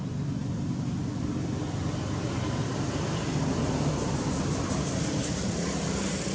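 Steady engine hum of a motor vehicle under a broad rushing hiss, growing a little louder near the end.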